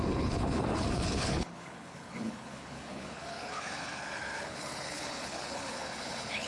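Loud wind rush on the microphone of a camera riding on a homemade 90-volt electric dirt bike, cutting off suddenly about one and a half seconds in. Then, much quieter, a faint whine from the bike's electric motor drive rises in pitch as it accelerates.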